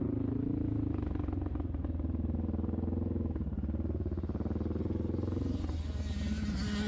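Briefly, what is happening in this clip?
Honda XR650L single-cylinder four-stroke dirt bike running on a trail, its engine note rising and falling as the throttle opens and closes.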